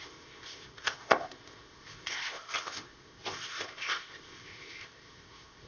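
Sheets of cardstock handled on a wooden tabletop: faint soft slides and a few light taps as a white liner is laid on a folded black card base and pressed down.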